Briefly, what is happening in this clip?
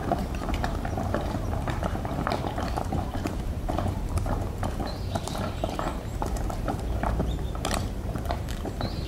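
Footsteps of several monks walking in sandals over gravel and stone paving.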